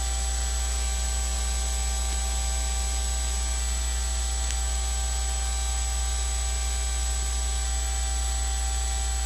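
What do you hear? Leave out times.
Steady low electrical hum with a constant hiss and a few faint fixed tones; no hoofbeats, voices or other events stand out.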